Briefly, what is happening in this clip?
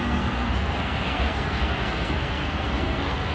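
Steady roar of a jet airliner's engines on landing approach, mixed with road traffic noise.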